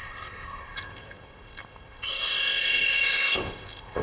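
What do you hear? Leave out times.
A cat meowing: two long, drawn-out meows.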